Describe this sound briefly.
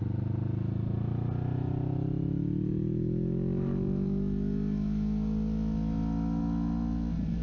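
Kawasaki Vulcan S 649 cc parallel-twin engine through a Delkevic 550 mm slash aftermarket exhaust, ridden hard on a winding road.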